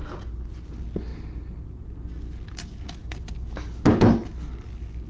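Light plastic clicks and handling rustle, then two sharp clacks in quick succession a little after four seconds in, as a hard plastic card holder is handled and knocked shut or set down.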